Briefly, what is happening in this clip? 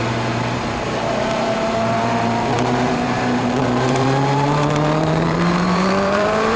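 Suzuki GSX-R1000 K1 inline-four engine heard onboard at track speed over a steady rush of wind.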